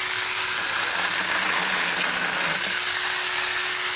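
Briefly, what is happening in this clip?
Saker battery-powered mini chainsaw running and cutting through woody weed stems and stumps at ground level.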